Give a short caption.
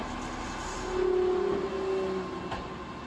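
Front-loader garbage truck with a Curotto-Can cart arm running steadily, its engine and hydraulics humming.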